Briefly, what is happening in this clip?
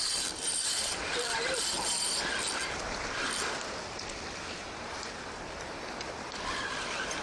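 Spinning reel on a bent jigging rod working against a hooked fish.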